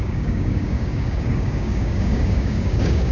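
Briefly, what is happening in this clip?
Steady low rumble of vehicles.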